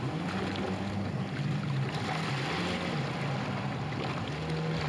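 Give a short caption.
Jet ski engine running at speed.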